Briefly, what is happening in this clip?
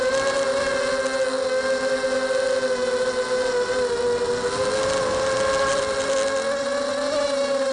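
FPV quadcopter's brushless motors and propellers whining steadily, the pitch rising and falling as the throttle changes.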